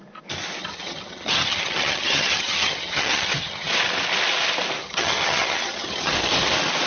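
Thin plastic shopping bag rustling and crinkling as it is handled and wrapped around a live mud crab, a continuous crackly rustle that grows louder about one and a half seconds in.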